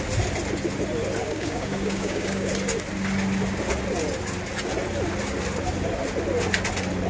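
Budapest highflyer pigeons cooing, several birds overlapping in wavering low calls. A short flurry of sharp clicks near the end, likely wing flaps.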